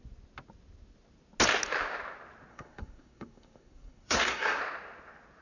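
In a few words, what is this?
gun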